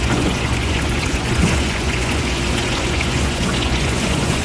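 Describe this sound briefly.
Battered pork pieces deep-frying in a pot of hot oil: a steady sizzle and bubbling, with a few brief knocks spread through it.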